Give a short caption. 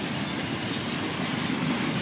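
Norfolk Southern double-stack intermodal freight cars rolling past at speed: a continuous rolling noise of steel wheels on rail that slowly grows louder.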